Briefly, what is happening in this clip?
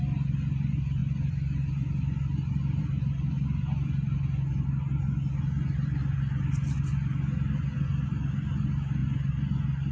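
Steady low drone of distant motor traffic, unbroken, with a couple of faint ticks.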